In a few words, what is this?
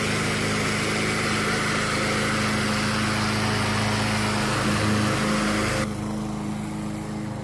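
lawn mower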